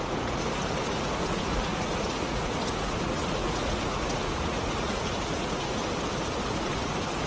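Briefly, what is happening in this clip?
Steady rain falling: an even, unbroken hiss with many fine drop ticks, the same throughout.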